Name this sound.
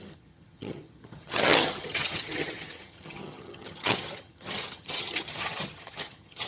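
crinkling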